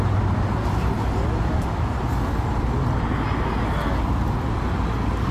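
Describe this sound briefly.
Steady street traffic noise.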